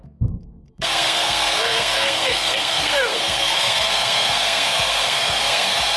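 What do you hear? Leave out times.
Table saw running loud and steady.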